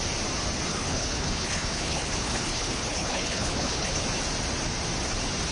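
Large waterfall: a loud, steady rush of falling and churning water.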